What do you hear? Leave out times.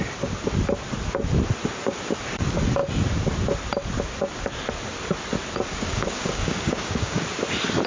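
Stone mortar and pestle pounding red chilies and garlic.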